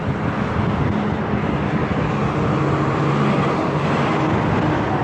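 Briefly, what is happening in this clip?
Street traffic going by close: engines and tyre noise of a tractor-trailer and cars passing, swelling and easing.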